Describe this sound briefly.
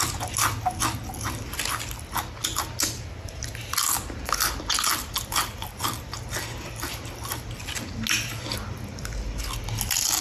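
Close-miked soft chewing.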